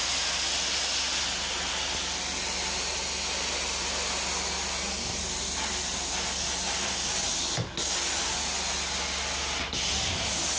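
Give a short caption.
Carpet-cleaning extraction wand spraying hot water into the carpet and vacuuming it back up: a steady rushing hiss over a low, even hum, broken by several brief dips.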